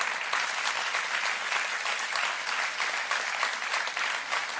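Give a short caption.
Audience applause.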